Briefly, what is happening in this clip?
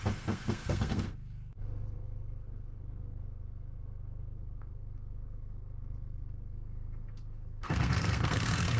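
Hammer striking wood in quick runs of several blows, with pauses between the runs.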